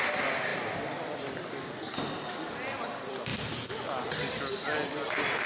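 Table tennis balls knocking sharply on bats and tables a few times, over a background of chatter from spectators in the hall.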